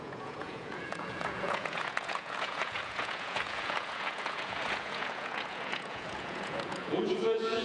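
Applause from a small group, hand claps rising about one and a half seconds in and dying away near the end, when a man's voice starts.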